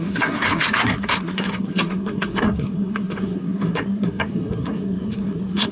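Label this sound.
floor jack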